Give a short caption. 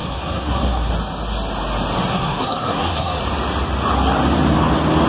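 Crane Carrier (CCC) garbage truck's engine running as the truck pulls past and away.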